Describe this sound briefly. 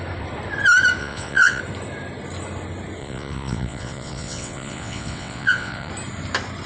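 Bicycle riding over brick paving and asphalt: a steady rumble of tyres and street noise.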